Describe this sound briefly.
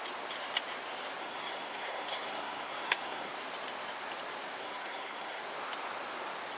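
Paper and foam tape handled by hand: scattered light clicks and crinkles as a small cardstock flag is folded over and foam tape is pressed onto its back.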